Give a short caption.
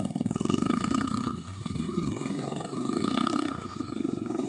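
ATV (quad bike) engine running, its revs rising and falling again and again as it is ridden along a dirt track.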